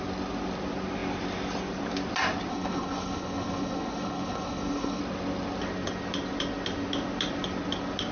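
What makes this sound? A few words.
seasoning shaker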